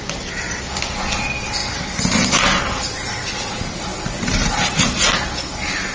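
Kitchen knife cutting bitter gourd into chunks, the blade knocking on a glass cutting board: a few scattered chops, the clearest about two seconds in and a quick group of three a couple of seconds later.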